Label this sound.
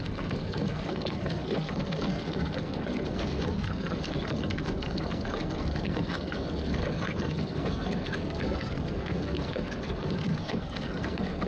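waterbike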